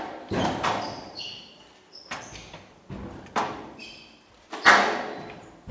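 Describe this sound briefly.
Squash rally.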